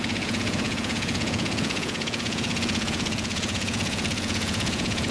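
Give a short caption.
An engine running steadily at an unchanging speed, loud, with a low even hum.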